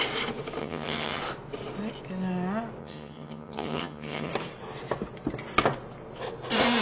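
Cardstock rustling, rubbing and sliding as a folded paper house shell is handled and lifted off its inner frame, with a few sharp taps of card on the desk.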